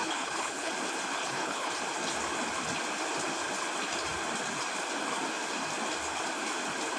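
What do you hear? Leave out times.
Steady rain falling with running stream water, an even, unbroken hiss with faint scattered drips.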